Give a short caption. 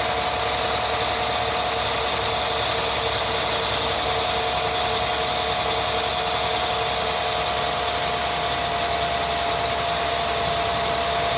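Cummins N14 CELECT+ inline-six diesel engine idling steadily.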